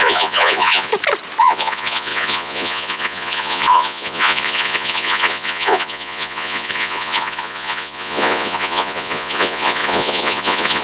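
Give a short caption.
Close-miked eating sounds: chewing and mouth noises over tteokbokki and fried snacks, with chopsticks clicking against plastic takeout trays.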